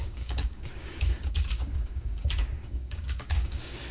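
Typing on a computer keyboard: an uneven run of keystroke clicks, a few louder than the rest.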